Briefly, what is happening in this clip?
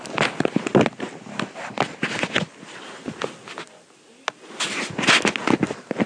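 Handling noise from a handheld camera being moved about.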